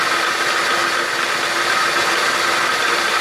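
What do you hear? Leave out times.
Bridgeport milling machine spindle running while a 90-degree spot drill cuts a chamfered spot into a metal block, the quill brought down to its depth stop.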